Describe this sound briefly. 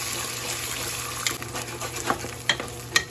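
Hot oil sizzling as a skin-on chicken thigh shallow-fries in a pan.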